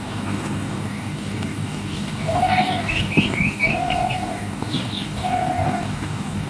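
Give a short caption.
Birds chirping against the steady hum and hiss of an old film soundtrack.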